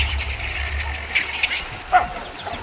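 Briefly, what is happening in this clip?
Wild birds chirping and whistling in quick short calls.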